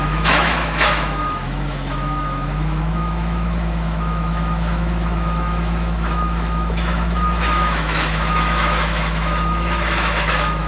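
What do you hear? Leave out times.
Cat 930H wheel loader's diesel engine running under load.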